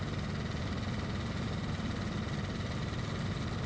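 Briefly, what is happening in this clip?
Racing go-kart engine running at a steady idle, heard close up from on board the kart.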